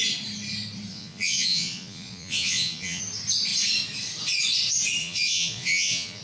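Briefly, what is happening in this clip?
Paintbrush bristles scrubbing dust off a Toshiba Satellite L840 laptop's CPU fan and motherboard: quick, irregular scratchy strokes, over a steady low hum.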